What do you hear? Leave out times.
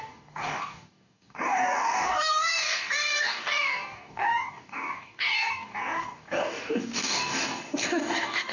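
A French bulldog puppy yipping and whining in a string of short, high-pitched calls that bend up and down in pitch.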